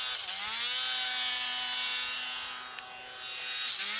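Turbocharged Polaris 900 RMK snowmobile's two-stroke engine revving hard under load in deep powder. The pitch dips and climbs back about half a second in, holds high, then sags and rises again near the end.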